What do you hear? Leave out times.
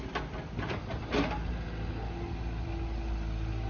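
Hyundai HX140 crawler excavator's diesel engine running steadily under a shifting hydraulic whine as the boom and arm are worked, with scattered metallic knocks and clanks.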